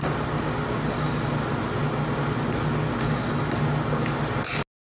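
Light clicks and taps of a small screwdriver and tiny plastic and metal parts being handled on a micro FPV drone frame, over a low steady hum. There is one sharp click just after the start and a louder click near the end, then the sound cuts off abruptly.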